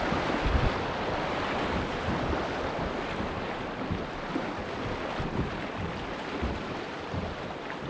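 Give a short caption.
Whitewater rapids rushing around a kayak, with wind buffeting the microphone and a few low knocks.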